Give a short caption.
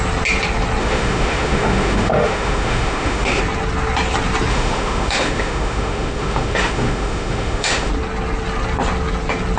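Wooden spatula stirring chicken, liver and vegetables in a pot, over a faint sizzle of frying, with scattered sharp knocks against the pot.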